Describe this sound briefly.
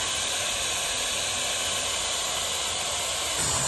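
Dyson Airwrap hair styler with the curling barrel blowing air on a lower airflow setting, a steady rushing hiss with a faint steady whine.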